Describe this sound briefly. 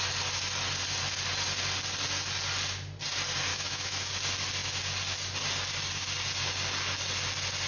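Stick welding arc on steel pipe with cellulosic 6010/8010 electrodes, run downhill.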